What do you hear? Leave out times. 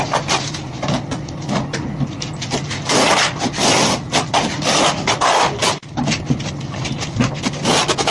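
Steel trowel spreading cement render over a smooth concrete wall in repeated uneven rasping strokes, with a sharp click now and then as mortar is scraped on and off the trowel.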